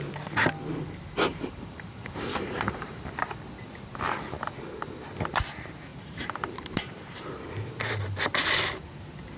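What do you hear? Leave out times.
Scattered light taps, knocks and rustles of a cat stalking and pawing at a moth in a small room.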